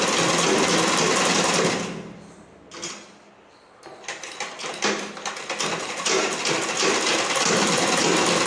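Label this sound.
sewing machine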